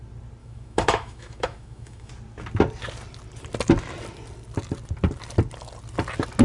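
Thick hot-process soap paste being stirred in a ceramic crock-pot, with irregular knocks of the utensil against the pot and wet squelches of the paste. The loudest knock comes near the end. The soap is being worked down to keep it from rising over in a soap volcano.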